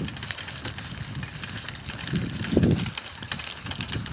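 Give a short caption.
Bicycle rolling over grass and a gravelly dirt path: tyre noise crackling through the grass, with small rattles and clicks from the bike.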